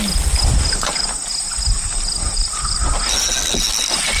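Insects singing: a steady, evenly repeated high chirping, joined about three seconds in by a louder high buzz. Under it, low rumbling and a faint click about a second in.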